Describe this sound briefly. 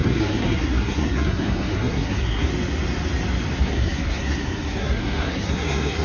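Autorack cars of a long freight train rolling steadily past, a continuous rumble of steel wheels on the rails. Faint high-pitched wheel squeal comes and goes as the cars take the curve.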